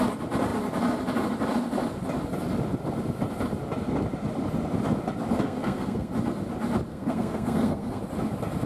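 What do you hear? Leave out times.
Steam-hauled passenger train running steadily along the line, heard from a carriage window: a continuous rumble of the coaches' wheels on the rails.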